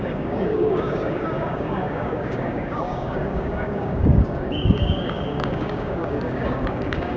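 Voices of players talking and calling out across an open sports field, with two low bumps a little past the middle and a brief high steady tone just after them.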